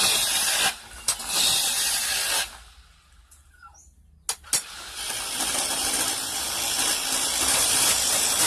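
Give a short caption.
Hand chisel cutting a spinning wooden handle on a belt-driven wood lathe: a loud, hissing scrape of wood being turned.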